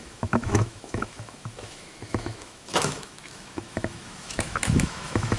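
Irregular footsteps and knocks of someone walking through a room and out onto a stone patio, with a brief rushing scrape about halfway through as a glass patio door is opened.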